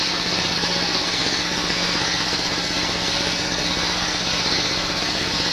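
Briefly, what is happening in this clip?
Horizontal single-cylinder diesel engine running steadily, driving the large circular saw blade of a portable sawmill.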